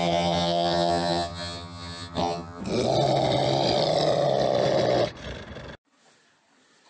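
Rottweiler growling as it gnaws a log: two long, low, steady growls with a short pause between them, then the sound stops abruptly.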